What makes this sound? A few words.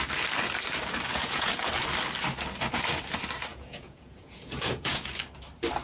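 plastic bag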